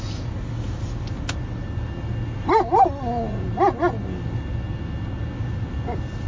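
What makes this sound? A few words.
dog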